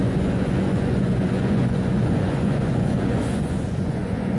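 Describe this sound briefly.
Ward rotary die cutter line and its conveyors running in a corrugated box plant: a loud, steady mechanical din with a constant low hum.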